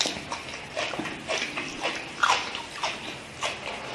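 Close-up eating sounds of rice with chickpeas being eaten by hand: faint chewing with irregular small smacks and clicks, the loudest about two and a half seconds in.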